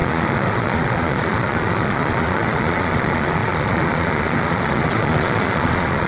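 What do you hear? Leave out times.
Fast, muddy river rushing over rapids and boulders: a steady, unbroken rush of white water.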